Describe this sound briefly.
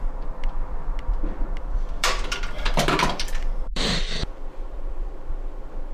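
A steady low hum with a few faint clicks.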